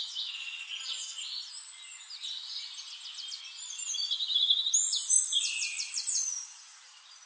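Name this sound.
bird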